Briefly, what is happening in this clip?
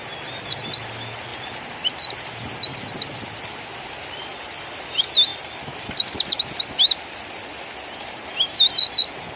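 White-eye (pleci) singing.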